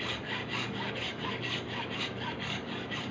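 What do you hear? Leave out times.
Hacksaw blade rasping back and forth through a rock-hard, porous block of food in quick, steady, evenly repeated strokes; the block is as hard as iron.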